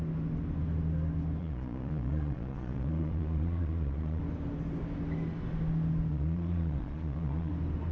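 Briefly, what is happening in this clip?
Steady low mechanical hum with a few stacked tones that swell and fade gently, over a haze of street noise.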